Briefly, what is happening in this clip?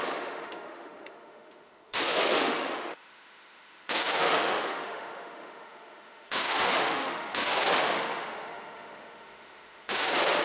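Riley Defense RAK47C AK-47 rifle in 7.62×39 firing nine single shots at an uneven pace, each with a long echoing tail, the rifle cycling each round without a hitch.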